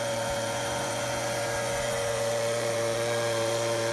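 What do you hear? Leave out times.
Handheld two-stroke gas leaf blower running steadily at speed.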